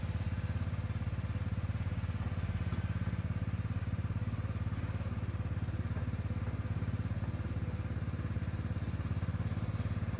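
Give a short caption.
Miniature railway locomotive running steadily under way.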